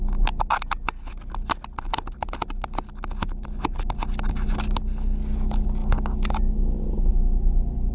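Car's engine running at idle, heard inside the cabin as a steady low hum, with a rapid, irregular run of sharp metallic clicks and clinks over it that stops about six and a half seconds in.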